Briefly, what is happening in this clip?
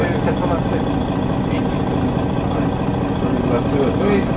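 Steady engine hum inside a moving city bus, heard from a passenger seat, with passengers' voices talking in the background.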